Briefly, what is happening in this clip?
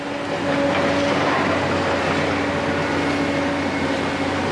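Doosan DX255LC-5 hydraulic excavator, six-cylinder diesel, running under load with a steady hum while its sorting grab works demolition rubble. Knocks and clatters of rubble against the grab come through.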